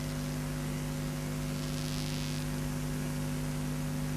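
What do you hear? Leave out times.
Steady electrical mains hum with a constant background hiss, no speech.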